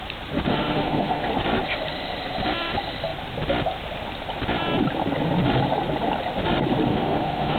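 Scuba diver breathing underwater through a regulator. Each inhale gives a short buzzing note, every two to three seconds, and bubbly rumbles of exhaled air come between them over a steady crackling background.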